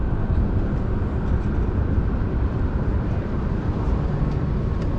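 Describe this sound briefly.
Harley-Davidson motorcycle running at low speed, a steady low rumble.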